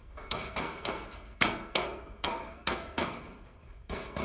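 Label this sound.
mallet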